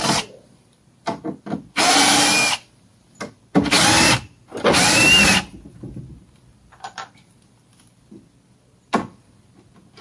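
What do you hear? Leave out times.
A handheld power drill-driver runs in short bursts, backing the screws out of wooden deck boards.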